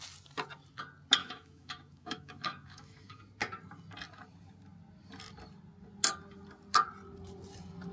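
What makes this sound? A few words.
hand tool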